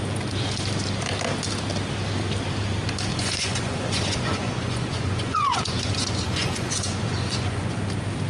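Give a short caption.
Four-week-old kittens mewing.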